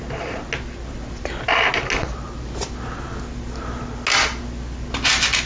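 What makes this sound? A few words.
Lego parts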